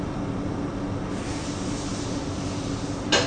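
A steady low electrical hum with a soft hiss that comes in about half a second in and fades about two seconds later. A brief voice sound follows near the end.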